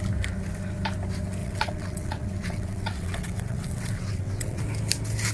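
Footsteps of several people walking on a sandy dirt path: faint, scattered crunches over a low steady hum.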